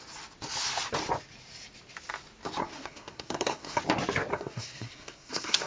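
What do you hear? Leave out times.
Sheets of scrapbooking paper being handled and turned over one by one.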